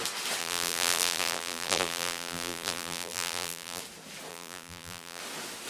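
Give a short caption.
Plastic bubble wrap crinkling and crackling as it is cut open and pulled off, with scattered sharp clicks and rustles that come and go in loudness.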